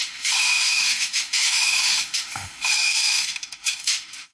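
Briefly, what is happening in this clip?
Manual chain hoist lowering a 300-pound gearbox: the hand chain rattles and the ratchet clicks in repeated bursts, one per pull.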